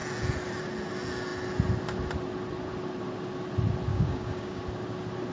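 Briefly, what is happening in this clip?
Steady background hum with a constant tone, broken by a few light clicks, low knocks and two short stretches of crinkling as plastic candy toys and containers are handled.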